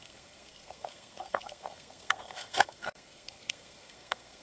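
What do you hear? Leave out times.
Underwater clicks and knocks from a spearfisher's speargun and gear.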